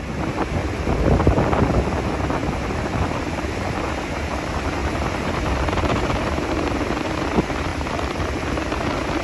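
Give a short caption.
Wind buffeting the microphone and water rushing along the hull of a car ferry under way, over a steady low drone from the ship.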